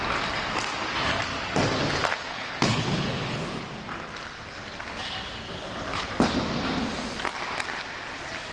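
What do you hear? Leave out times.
Ice hockey warmup: pucks cracking off sticks and banging into the boards and glass, scattered irregular knocks, over the scrape and hiss of skates on the ice.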